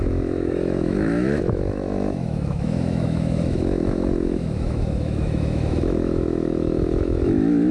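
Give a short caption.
Yamaha motocross bike's engine revving up and dropping back again and again as the rider accelerates, shifts and slows around the dirt track.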